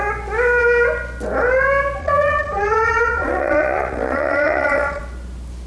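A man imitating an animal with his voice: a run of about seven short, high, whining cries, stopping about five seconds in.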